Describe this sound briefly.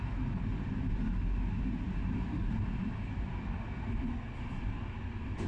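Passenger train running along the line, heard from the rear of the last coach: a steady rumble of wheels on the rails with a few sharp clicks.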